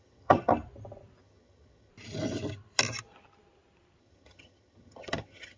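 Knocks and a scrape on a wooden picnic table as tableware is set down and someone sits at it: a couple of knocks early on, a rubbing scrape of nearly a second, a sharp knock, then more knocks near the end.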